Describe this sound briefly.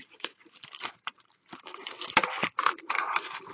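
Clear plastic wrap crinkling and tearing as a cardboard trading-card box is ripped open and its foil-wrapped packs are pulled out: a dense run of crackles and small clicks.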